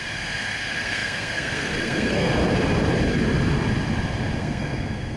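Fighter jet engines passing by: a steady high whine over a rushing noise that builds to a peak about halfway through, then fades away.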